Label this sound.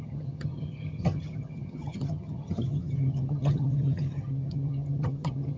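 hum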